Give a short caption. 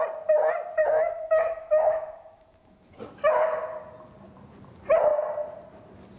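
Dog barking over and over in quick runs of several barks.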